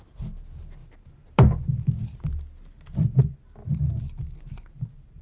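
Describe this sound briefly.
A Samoyed lapping plain yogurt from a drinking glass, close to the microphone: a dense run of wet tongue smacks and slurps.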